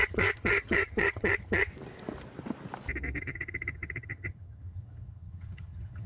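Mallard quacking in a descending series of about eight loud quacks, each fainter than the one before, the pattern of a hen's hail call. About two and a half seconds in comes a quieter, rapid chatter of feeding-chuckle sounds over a low wind rumble.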